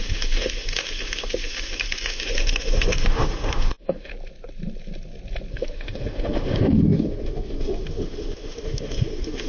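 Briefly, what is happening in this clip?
Underwater sound picked up by a diving camera.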